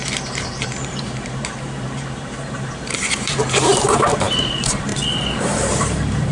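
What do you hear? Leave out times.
A sheet of paper being folded in half and creased flat by hand.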